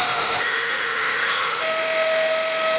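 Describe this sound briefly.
Metal lathe cutting linen phenolic, with a shop vac running alongside.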